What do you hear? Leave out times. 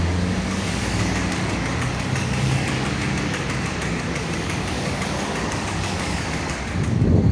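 Road traffic with a vehicle engine humming steadily and low.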